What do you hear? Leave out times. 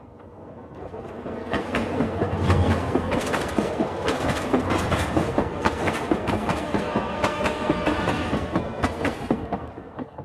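A train passing close by on the track.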